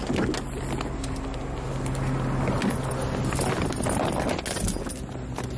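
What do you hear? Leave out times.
Keys and a tassel keychain jangling on a car key fob, with scattered clicks and knocks as a car door is opened and fabric shopping bags are handled, over a steady low hum.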